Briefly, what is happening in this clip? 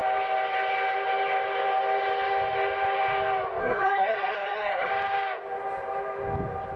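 Narrow-gauge steam locomotive's whistle blowing one long blast of several steady tones.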